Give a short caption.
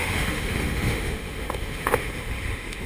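Force 7 gale wind buffeting the microphone over the rush of breaking seas along a sailboat's hull as it runs downwind. The noise swells in surges as gusts and waves come through, with a few faint knocks.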